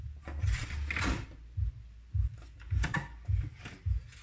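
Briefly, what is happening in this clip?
Plastic clicks, knocks and thunks from parts of a Saeco Intelia espresso machine being worked by hand, the drip tray and grounds drawer pushed in and out and the steam wand moved, to trip its sensors.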